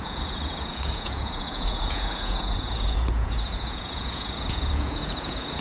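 An insect, cricket-like, trilling steadily in a high, finely pulsed chirr, with a few brief breaks. Under it are a low rumble and a few faint clicks.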